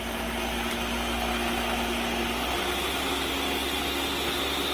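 Ninja countertop blender running at full speed, blending a chile salsa: a steady motor whir with liquid churning in the jar, its hum stepping slightly higher about halfway through.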